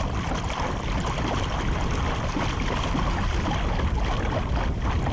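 Water splashing and lapping at a kayak's bow as it moves through calm water, over a steady low rumble of wind on the microphone.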